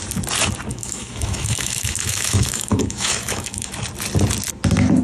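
Blue slime packed with white foam beads being squeezed and pulled apart by hand, giving soft, irregular crackling as the beads shift and the slime stretches. The crackling grows a little louder near the end.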